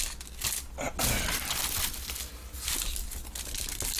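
Foil trading-card packs being handled: wrappers rustling, with thuds from hands on the table.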